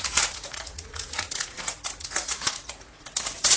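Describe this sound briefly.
Plastic bag of semolina crinkling in rapid crackles as it is handled.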